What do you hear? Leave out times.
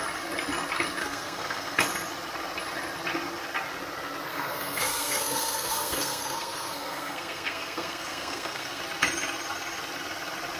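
Motor-driven meat grinder running with a steady hum while crushing hard pink plastic toys, with frequent sharp cracks and snaps of plastic breaking in the auger and cutting plate.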